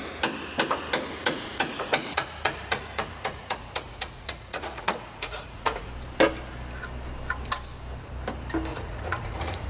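Hammer tapping a tool into the seam at an aircraft's wing root: a steady run of sharp blows, about three a second, for some five seconds, then a few slower, spaced blows, one of them the loudest.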